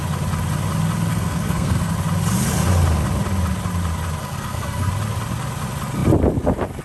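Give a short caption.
1976 Pontiac Astra's small four-cylinder engine idling steadily.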